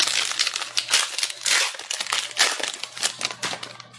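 Silver foil wrapper of a trading-card pack crinkling and tearing as it is pulled open by hand: a dense run of crackles that eases off near the end.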